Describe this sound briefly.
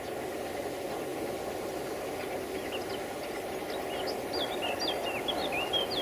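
Romanian 060-DA diesel locomotive standing with its engine idling, a steady low rumble.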